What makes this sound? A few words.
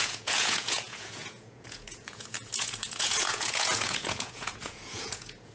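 card pack wrapper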